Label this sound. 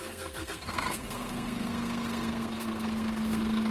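truck engine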